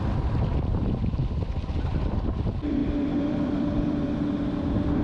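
Motorcycle being ridden over a rough gravel road, its engine running under wind noise on the microphone; about two and a half seconds in, a steady engine note at an even pitch comes in and holds.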